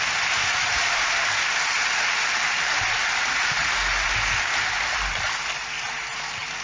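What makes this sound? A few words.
applause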